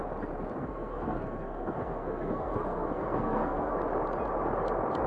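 Airbus A380's four jet engines at take-off thrust: a steady, heavy rumble that grows slightly louder as the airliner rolls and lifts off, with a faint steady whine coming in about halfway.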